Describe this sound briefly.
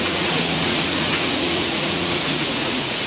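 Steady, loud industrial noise filling a factory hall.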